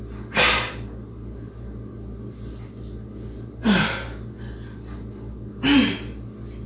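A woman's forceful exhalations with exertion during exercise reps: three sharp breaths out, two to three seconds apart, the last two ending in a short falling grunt.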